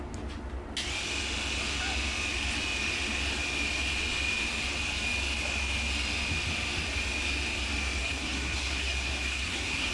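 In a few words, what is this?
machine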